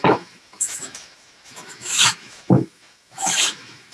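Chef's knife cutting into a head of cabbage on a plastic cutting board: a knock just after the start, then a few brief scraping cuts and a light thump, all faint.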